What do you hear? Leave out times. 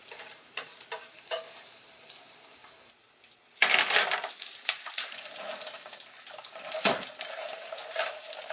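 Spaghetti and clams sizzling in hot olive oil in a frying pan while wooden chopsticks stir and toss them, tapping and scraping against the pan.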